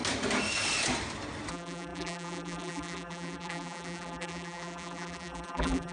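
Automatic side strapping machine at the end of a strapping cycle: a sharp click a moment in and about a second of louder machine noise, then the machine and its powered roller conveyor running with a steady low hum and a few light clicks as the strapped carton rolls out.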